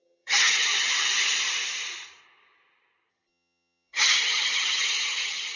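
Two hisses, each about two seconds long, a few seconds apart. Each starts abruptly, holds, then fades out.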